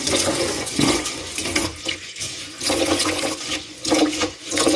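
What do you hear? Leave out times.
Stream of water pouring into a metal pot already holding water, loud and steady, starting after a short silent break.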